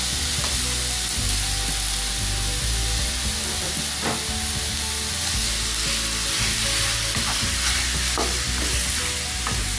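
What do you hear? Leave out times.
Boneless chicken and chopped tomatoes sizzling in a nonstick kadhai, with a steady frying hiss.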